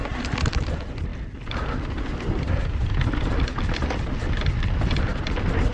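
Wind buffeting the microphone and knobby tyres rumbling over a loose dirt trail as a YT Decoy electric mountain bike descends, with frequent small rattles and clicks from the bike over the bumps.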